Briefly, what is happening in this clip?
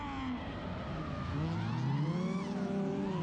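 Drift cars sliding around a track, their engines revving up and falling back again and again, with tyres squealing and skidding over a constant loud rush.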